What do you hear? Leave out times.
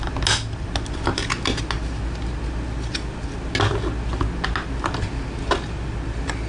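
Scattered small clicks, taps and knocks of hands handling small parts and tools.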